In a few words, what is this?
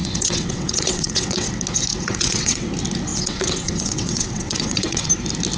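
snow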